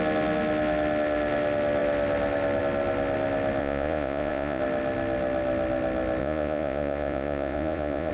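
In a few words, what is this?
siren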